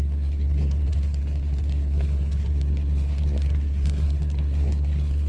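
Inside a car driving in heavy rain: a steady low rumble of the engine and tyres on the wet road, with rain on the windshield and the wipers sweeping, giving faint taps about every second and a half.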